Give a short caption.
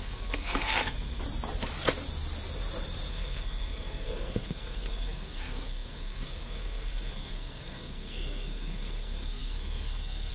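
Steady high-pitched chirring of insects.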